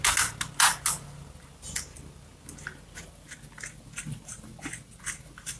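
Sharp plastic and metal clicks from working a wire into a contactor's screw terminal with a screwdriver: four loud clicks in the first second, then a run of fainter small ticks.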